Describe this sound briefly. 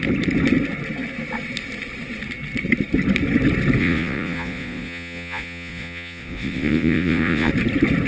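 Scuba regulator breathing heard underwater through a GoPro's housing.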